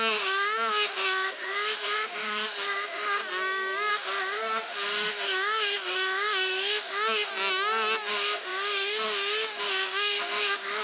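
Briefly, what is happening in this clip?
Two petrol brush cutters running together, their engines' pitch rising and falling over and over as the operators work the cutting heads through tall, thick grass.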